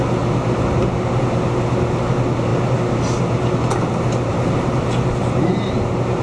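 A steady low machinery hum, like a room's ventilation, with a few faint clicks about three and a half and four and a half seconds in.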